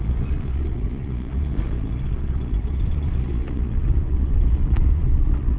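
Steady low rumble of a Toyota Vios's engine and tyres heard from inside the cabin as the car moves slowly through traffic. No clunk comes from the front strut mounts as the wheel turns; their seized bearing has just been replaced.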